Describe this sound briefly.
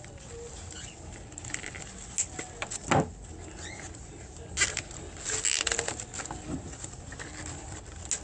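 Handling of a molded-pulp cup carrier and plastic zip ties: scattered light clicks, taps and rustles.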